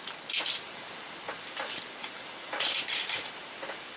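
Light clicks and rustles of small tools and items being handled on a hobby workbench: a few scattered taps, with a short cluster about two and a half seconds in.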